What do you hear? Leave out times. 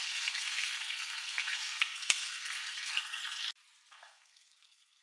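Pollock, potatoes and shishito peppers in a spicy red sauce sizzling in an oiled frying pan.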